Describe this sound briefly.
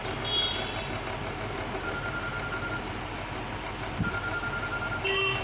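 Steady background noise, with a few short horn-like toots and a pulsing beep that starts and stops a few times.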